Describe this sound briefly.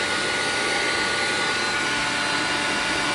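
Handheld electric heat gun running steadily, a rush of blown air with a thin steady whine, drying a water-soaked cane speaker grill cloth so it shrinks tight.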